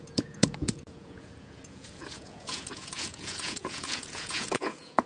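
Stone pestle on a flat grinding stone. First it knocks sharply several times as it crushes garlic and ginger. From about two seconds in, it is rolled back and forth, a gritty stone-on-stone scraping as the paste is ground.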